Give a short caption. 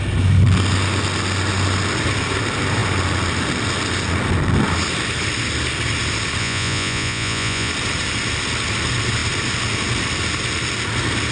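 A light aircraft's propeller engine droning, with wind rushing past the open jump door inside the cabin.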